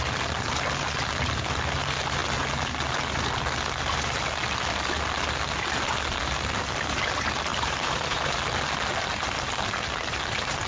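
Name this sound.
rain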